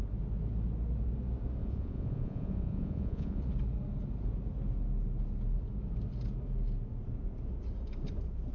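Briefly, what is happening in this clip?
Car engine and tyre rumble heard from inside the cabin while driving slowly.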